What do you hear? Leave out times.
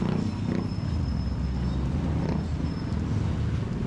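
Steady rain falling on a wet street, under a constant low rumble of wind on the microphone and traffic.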